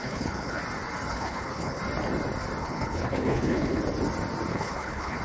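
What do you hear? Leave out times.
Jet airliner's engines.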